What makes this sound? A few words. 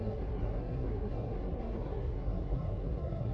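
motorcycle engine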